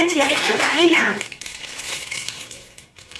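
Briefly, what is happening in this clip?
Baking paper rustling and a container clattering as the paper is peeled back from a freshly baked cake.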